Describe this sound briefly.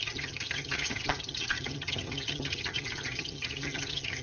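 Curry leaves and green chillies sizzling and crackling in hot oil in a pan, a dense, steady spatter of tiny pops.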